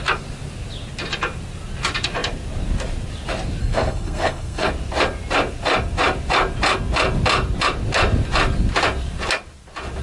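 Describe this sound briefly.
Hand screwdriver turning a screw into the truck's headlamp bezel.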